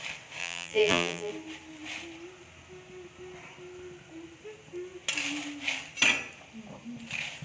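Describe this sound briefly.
A perforated steel spatula scraping and clinking against a tava as a paratha is pressed and turned, in several separate strokes.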